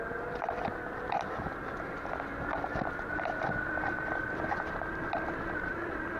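Bicycle rolling along a sealed path: a steady whine sets in just after the start and runs on, with several sharp clicks and rattles from the bike.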